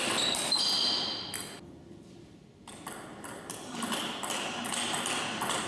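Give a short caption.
Table tennis rally.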